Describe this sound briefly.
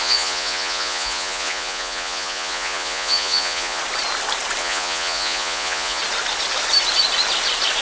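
Outdoor ambience.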